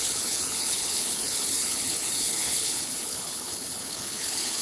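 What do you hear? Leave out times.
Flaser Hulk 200 handheld laser cleaner ablating rust off a steel plate: a steady hiss with a rapid fine crackle as the beam sweeps the surface.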